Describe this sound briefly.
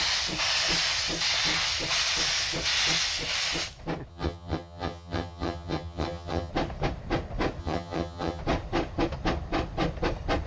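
Narrow-gauge steam locomotive starting away with its train: a loud, steady hiss of steam from the open cylinder drain cocks, with exhaust chuffs that gradually quicken.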